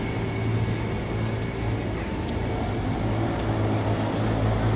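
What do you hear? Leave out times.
Town street traffic.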